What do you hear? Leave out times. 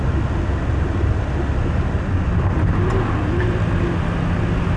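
A car driving on a road.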